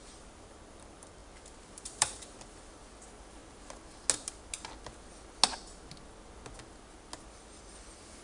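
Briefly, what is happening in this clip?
Irregular sharp clicks and snaps of a 2010 Toyota Camry's plastic front door trim panel being pried and worked free by hand, about twenty over the stretch.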